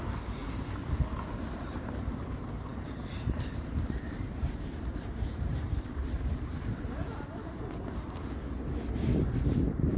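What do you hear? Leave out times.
Outdoor street ambience: wind rumbling on the microphone and road traffic going by.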